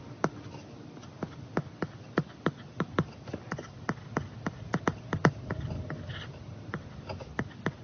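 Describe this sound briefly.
Apple Pencil tip tapping and scratching on the iPad Pro's glass screen while handwriting.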